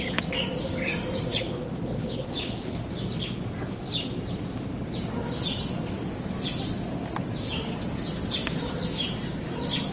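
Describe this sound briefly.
Small birds chirping.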